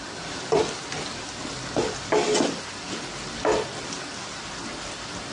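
Diced tomatoes and onions sizzling softly in oil in a non-stick pan. A wooden spoon stirs through them, with a few short scraping strokes about a half to three and a half seconds in.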